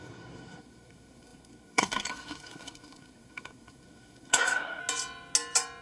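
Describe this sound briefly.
Instant ramen boiling in a metal pot, a steady bubbling hiss.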